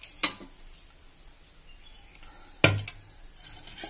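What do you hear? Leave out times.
Stainless steel bowl and vessels knocking together as they are handled.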